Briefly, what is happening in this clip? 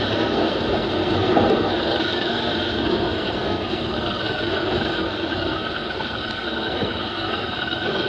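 KTM 450 EXC single-cylinder four-stroke trail bike engine running under way on a stony track.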